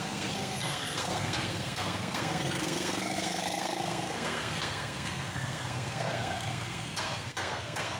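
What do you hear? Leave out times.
Street traffic: engines of passing vehicles, among them a motorcycle.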